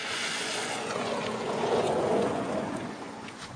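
A Volkswagen T6 van driving past: a rush of tyre and engine noise that starts suddenly, swells to its loudest about one and a half seconds in, and falls away.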